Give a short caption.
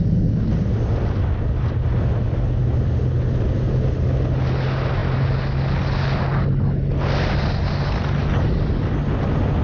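1977 BMW R60/7's air-cooled flat-twin engine running under way at a steady speed.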